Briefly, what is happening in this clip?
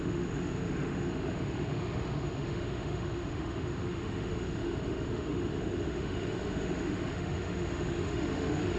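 Norfolk Southern freight train's lead diesel-electric locomotives running as they approach, a steady deep engine rumble that grows slowly louder.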